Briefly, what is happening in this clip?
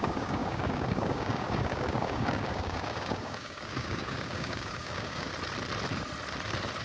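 A road vehicle under way, heard from on board.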